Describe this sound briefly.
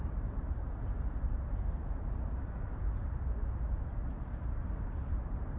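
Steady low rumble of traffic, with a few faint clicks.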